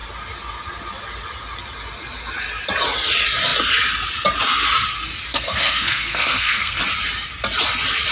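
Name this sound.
frying pan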